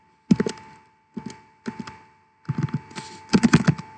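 Computer keyboard typing: several short bursts of keystrokes as a short label is typed in, over a faint steady tone.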